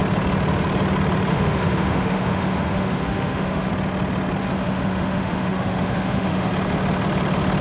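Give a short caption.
Freightliner M2 106 truck's diesel engine idling steadily.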